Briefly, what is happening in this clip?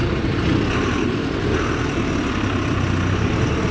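City road traffic: cars and a bus running past in a steady stream.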